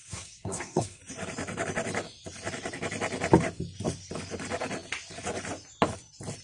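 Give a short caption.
Stone pestle grinding chillies and salt in a stone mortar: repeated gritty scraping strokes of stone on stone through wet paste.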